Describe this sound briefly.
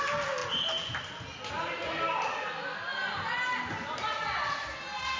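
Floorball players calling and shouting to each other, echoing in a large sports hall, with repeated sharp clacks of sticks striking the plastic ball and each other.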